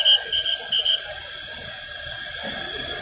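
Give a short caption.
Locomotive horn sounding.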